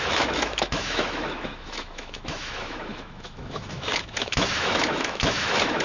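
Rapid automatic gunfire, a dense continuous volley with many irregular louder shots.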